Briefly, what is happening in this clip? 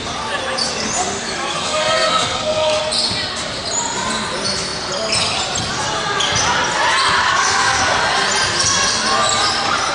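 Sounds of a basketball game on a hardwood indoor court: the ball bouncing and thudding on the floor, sneakers squeaking in short chirps several times, and players' voices calling out, all carrying the echo of a large hall.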